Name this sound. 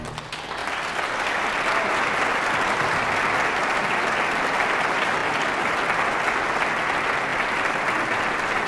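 audience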